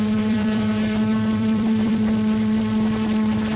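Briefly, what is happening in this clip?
Multirotor drone's electric motors and propellers, heard from its own onboard camera, whining steadily at one pitch.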